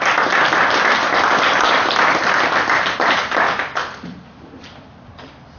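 Audience applauding: dense clapping for about four seconds that quickly dies away, followed by a few scattered knocks.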